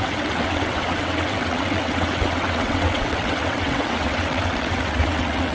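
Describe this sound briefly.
A stream of running water, a steady even rush that holds unchanged throughout.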